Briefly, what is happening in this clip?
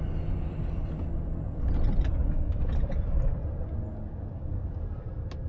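Inside a Volvo FH truck cab on the move: steady low rumble of the diesel engine and road noise, with a few sharp clicks from the cab.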